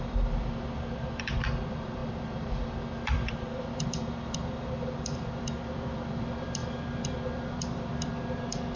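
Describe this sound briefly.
Computer keyboard and mouse clicking.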